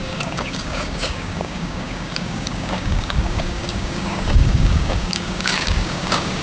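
Close eating sounds: biting into and chewing crispy fried battered shrimp (udang kremes), a run of short crunches and mouth clicks. A dull thump comes about four seconds in, followed by the loudest crunching.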